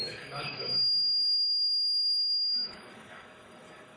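Loud, high-pitched whistle of microphone feedback, one steady tone that steps up slightly in pitch just after it starts and cuts off about three seconds in.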